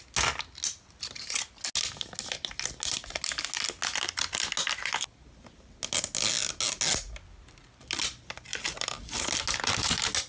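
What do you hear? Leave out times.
Plastic packaging being torn and crinkled as a Mini Brands capsule ball is unwrapped, its seal sticker peeled off the plastic shell. It comes in irregular crackling bursts with sharp clicks from the shell being handled.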